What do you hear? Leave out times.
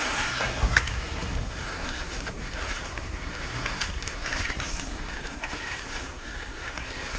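Mountain bike ridden fast down a dirt singletrack: tyres rolling over dirt, with the bike rattling and clicking over bumps, under a heavy rumble of wind on the microphone.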